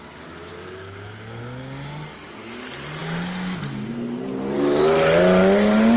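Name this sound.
sports car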